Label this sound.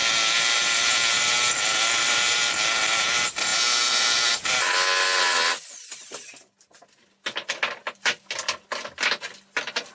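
jackhammer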